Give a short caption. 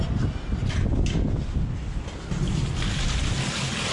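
Water poured from a bucket into a basin set in a tyre.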